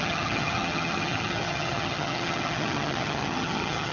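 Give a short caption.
Caterpillar 966F wheel loader's diesel engine running as the machine works and drives over soft ground, its pitch rising and falling with the throttle.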